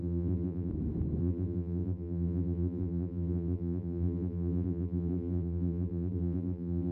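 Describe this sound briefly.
Boeing 737-800 cabin noise during the climb after takeoff: the CFM56-7B engines and the airflow over the fuselage, heard from a window seat as a steady, deep, even rush with a low hum underneath and no change throughout.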